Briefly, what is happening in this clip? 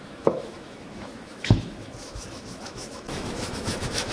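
Gloved fingers rubbing oiled leather cream into a leather boot, a quick rhythmic scrubbing. It drops away briefly.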